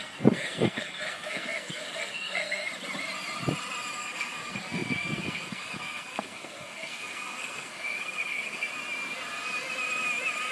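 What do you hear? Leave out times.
Battery-powered John Deere ride-on toy tractor driving across grass, its electric motor and gearbox giving a steady, slightly wavering whine.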